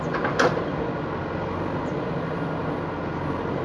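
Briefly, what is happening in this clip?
JCB 3DX backhoe loader's diesel engine running steadily under hydraulic digging load.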